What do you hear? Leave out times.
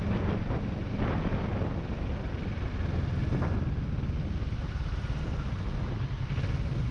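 Motorcycle engine running under way.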